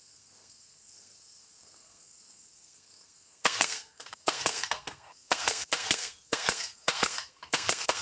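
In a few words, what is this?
nail gun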